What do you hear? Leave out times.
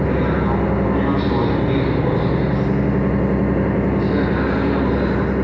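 Sightseeing ship's engines running steadily under way, a constant low drone with an even hum, heard aboard the vessel.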